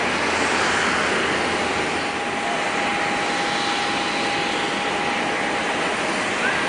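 Boeing 777 jet engines at taxi power: a steady whine over an even rushing noise.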